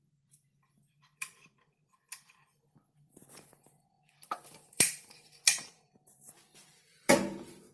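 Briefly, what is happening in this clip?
Handling noises from a metal-cased РЗБА-04-04М radiometer: scattered light clicks and knocks of cable plugs, a toggle switch and the case.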